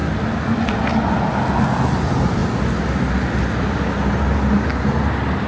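City street traffic: passing motor vehicles with a steady low engine rumble, a little louder in the middle.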